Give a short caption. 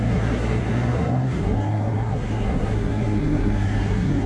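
Husqvarna Vitpilen 401's single-cylinder engine under way, its pitch climbing and falling again and again as the rider accelerates and eases off through bends. Sudden drops in pitch between the climbs mark gear changes.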